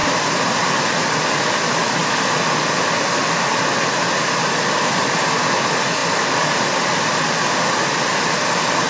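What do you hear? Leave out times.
Water pouring over a low concrete river weir: a steady, unbroken rush of flowing water.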